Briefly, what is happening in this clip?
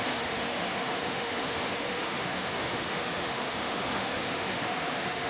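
Steady industrial drone of meat-works boning-room machinery and ventilation: a continuous rushing noise with a hum of several held tones underneath, unchanging throughout.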